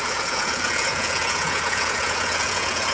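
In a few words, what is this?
tractor engine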